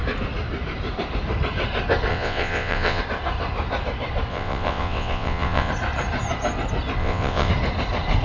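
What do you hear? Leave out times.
LNER A3 Pacific steam locomotive 60103 Flying Scotsman working hard with an eight-coach train, its three-cylinder exhaust beating quickly.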